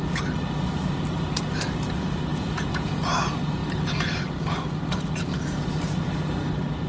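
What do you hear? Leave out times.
Steady low hum inside a vehicle cab, with a few short, soft rustles, clicks and mouth sounds over it.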